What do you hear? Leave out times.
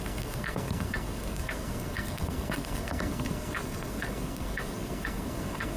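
Chinese dwarf hamster chewing a crisp green leaf.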